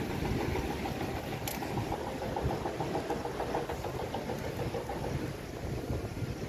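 Steady low rushing rumble of a river, with wind on the microphone.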